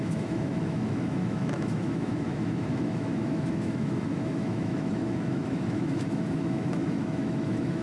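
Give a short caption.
Cabin noise of a Boeing 777-300ER climbing after take-off: the steady rumble of its GE90-115B engines and the airflow past the fuselage.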